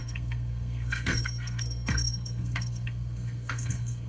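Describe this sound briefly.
A small bell on a cat's collar jingling in a few short rings, with sharp taps of the cat's paws against a door as it bats at it.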